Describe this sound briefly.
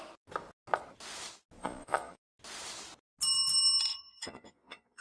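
Small cardboard and wooden miniature kit pieces handled on a wooden table: short swishes of card sliding across the wood and light taps and clicks as pieces are set down.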